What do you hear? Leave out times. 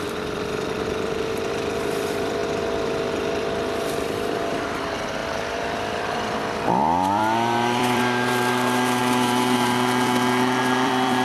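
Husqvarna 125BV blower-vacuum's small two-stroke engine running while it vacuums up dry leaves.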